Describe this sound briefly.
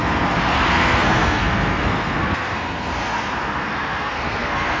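City road traffic, a steady rush of passing vehicles with low engine rumble.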